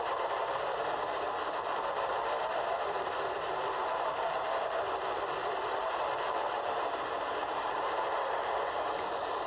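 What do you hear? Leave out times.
Steady static from an AM radio's speaker, tuned to 1340 kHz: an even hiss with a faint tonal hum in it, unbroken throughout and carrying no station audio.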